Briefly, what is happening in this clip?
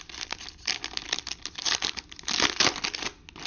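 Cellophane wrappers of trading-card cello packs being torn open and crinkled, in three long bouts with quieter pauses between.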